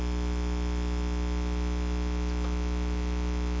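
Steady electrical mains hum with a faint buzz, unchanging throughout.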